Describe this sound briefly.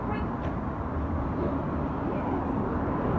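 Steady low outdoor background rumble.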